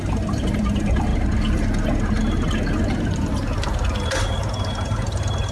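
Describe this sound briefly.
Aquarium water trickling steadily from the tank's filter.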